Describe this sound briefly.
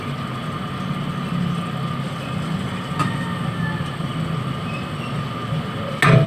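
Metal spatula knocking and scraping against a wok while chopped sayote is stir-fried.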